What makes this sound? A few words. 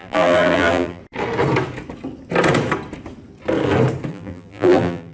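hand auger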